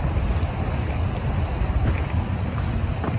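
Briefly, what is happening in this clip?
Wind rumbling on the microphone, with a faint, high, steady insect trill in the background.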